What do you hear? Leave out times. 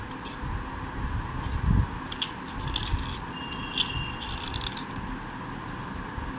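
A metal blade scraping the face of a soft slate triangle in short, dry, irregular strokes, with small crackles and clicks as chalky flakes come off, over a faint steady hum.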